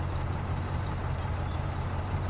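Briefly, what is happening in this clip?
Small electric motor of a toy concrete mixer running steadily with a hum and rattle as it turns the drum.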